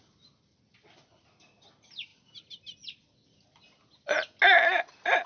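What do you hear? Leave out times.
Bantam chickens clucking softly.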